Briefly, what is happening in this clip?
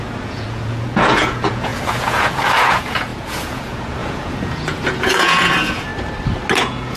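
Irregular clinks and clatters of hard objects being handled, some single and some in quick clusters, over a steady low hum.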